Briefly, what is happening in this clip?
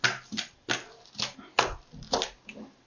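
Hand rubber roller pushed back and forth under firm pressure over paper laid on a freshly glued canvas, the paper crinkling and rustling with each stroke. It is pressing the canvas down into the glue on the board.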